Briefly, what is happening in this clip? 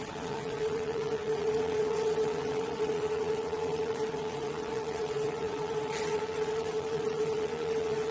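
Label printing press with servo motion control running steadily: a constant hum with a steady mid-pitched whine over an even rushing noise.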